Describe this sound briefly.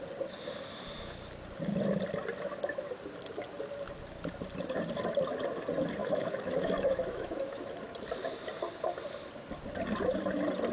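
Scuba diver breathing through a regulator underwater.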